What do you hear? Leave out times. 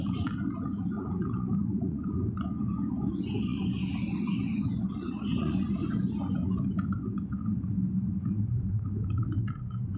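Steady low engine drone and road rumble heard from inside a moving vehicle's cab.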